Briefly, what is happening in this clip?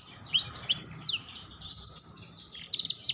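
Domestic canary singing: phrases of rapid trilled rolls and chirps, separated by short pauses.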